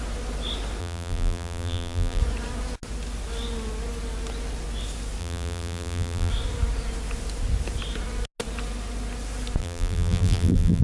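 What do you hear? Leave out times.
A flying insect buzzing steadily.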